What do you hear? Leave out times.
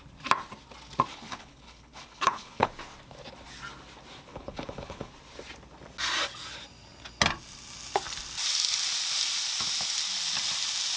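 Kitchen knife slicing garlic cloves on a wooden cutting board.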